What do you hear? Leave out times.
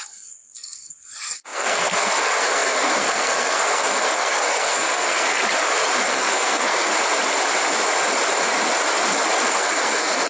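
Footsteps on gravel and splashing as people wade through a shallow stream.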